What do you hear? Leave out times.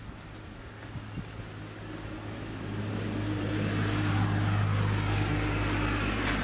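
A heavy motor vehicle passing on the road.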